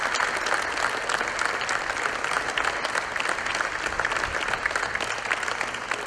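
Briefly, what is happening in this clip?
A group of people applauding.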